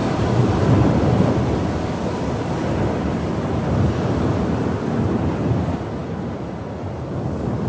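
Stormy sea ambience: waves surging with wind, ebbing and then swelling again near the end.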